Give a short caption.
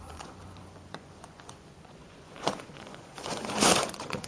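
Clear plastic packing film crinkling and rustling in irregular bursts as a kitten moves around and paws in it.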